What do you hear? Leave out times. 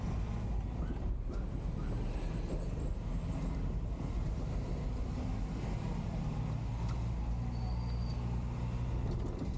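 A truck's engine and road noise heard from inside the cab while driving slowly, the engine note stepping up and down a few times with throttle and gear changes. There are occasional short knocks and rattles.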